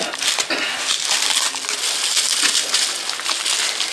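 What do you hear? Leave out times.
Tape and plastic-film wrapping of a pressed brick crinkling and tearing as it is cut and peeled open with a folding knife.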